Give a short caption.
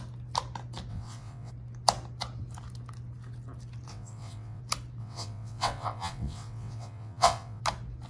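White slime being kneaded, folded and squeezed by hand, giving irregular sharp pops and clicks, sometimes in quick pairs, over a steady low hum.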